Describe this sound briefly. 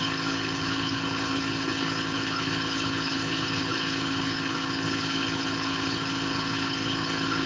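Pressure washer running steadily while a rotary surface cleaner sprays brick pavers: a constant mechanical whine over a steady spray hiss.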